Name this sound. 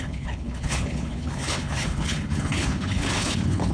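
footsteps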